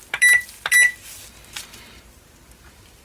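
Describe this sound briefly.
Microwave oven's replacement LCD touchscreen control panel beeping at each touch of a button: about two dozen short, high single beeps, irregularly spaced and some in quick pairs, as its menus are tested.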